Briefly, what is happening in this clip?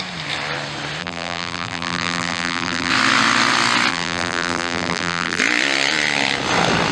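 Motocross bikes' engines revving hard and easing off as they race around the track, the pitch climbing and dropping over and over as riders open and close the throttle.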